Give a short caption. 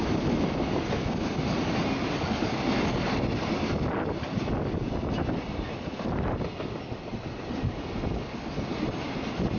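Freight train's container flatcars rolling past, a steady loud rumble with the wheels clicking over rail joints.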